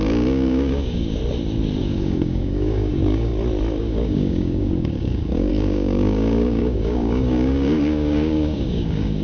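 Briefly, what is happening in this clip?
Motocross dirt bike engine ridden hard on the track, heard close from the rider's own bike: the revs climb and drop back again and again through the gears and corners.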